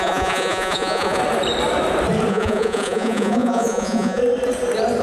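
Table tennis balls clicking off rubber paddles and bouncing on tables, in quick sharp knocks. Some come from this rally and some from the neighbouring tables, over a hall full of background voices.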